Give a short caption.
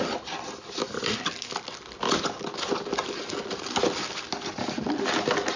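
Cardboard box and plastic wrap being handled and opened: crinkling and rustling with irregular taps and knocks.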